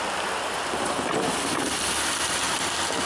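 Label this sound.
wind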